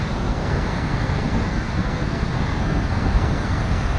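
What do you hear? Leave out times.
Wind rushing over the camera microphone of a paraglider in flight: a steady, loud, low rumble with hiss above it.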